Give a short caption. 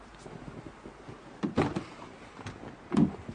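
A bare hand sweeping snow off a car windscreen in about eight quick swipes.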